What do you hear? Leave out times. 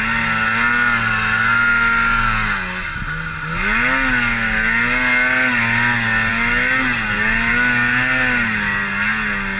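2011 Polaris Pro RMK Assault snowmobile's two-stroke twin engine revving up and down again and again as the sled is ridden through deep powder snow.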